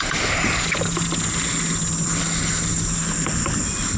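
Insects trilling steadily in a high, thin pitch, with a faint low hum through most of it and a few small clicks.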